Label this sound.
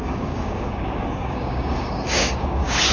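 train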